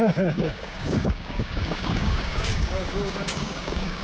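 A short laugh at the start, then rustling and rumbling of a hand-held camera being moved about close to its microphone, with a few sharp clicks and knocks.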